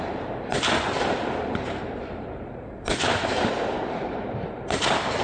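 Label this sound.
fireworks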